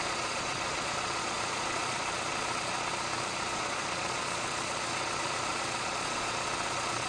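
Hyundai Accent's 1.6-litre four-cylinder engine running steadily under the bonnet, an even, unchanging hum.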